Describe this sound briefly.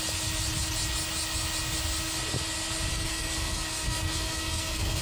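Steady high-pitched outdoor hiss with a faint regular pulsing in it, over faint steady tones lower down.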